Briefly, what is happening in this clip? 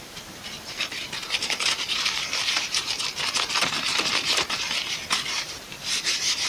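Gloved hands rubbing together close to the microphone.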